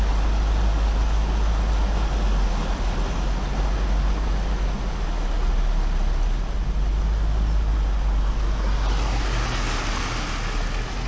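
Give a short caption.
A vehicle driving, with a steady low rumble under a wash of road and wind noise on the microphone.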